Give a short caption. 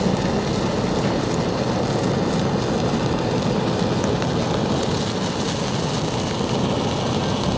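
Handheld gas kitchen torch burning with a loud, steady hiss as it flame-sears a slice of A5 wagyu.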